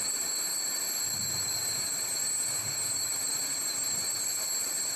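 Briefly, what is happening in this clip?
Altar bells rung continuously at the elevation of the host after the consecration at Mass: a steady jangling wash with several high ringing tones.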